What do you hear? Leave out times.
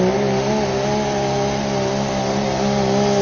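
Pro street diesel pickup truck engine held at full throttle under load while pulling a sled.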